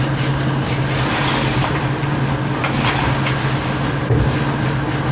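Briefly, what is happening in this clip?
Scattered knocks and clicks of things being handled.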